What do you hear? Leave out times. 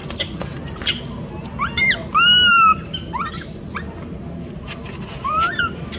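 Baby macaque squealing and crying in repeated short, high-pitched calls that rise and fall in pitch.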